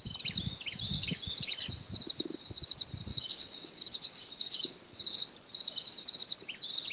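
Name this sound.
insect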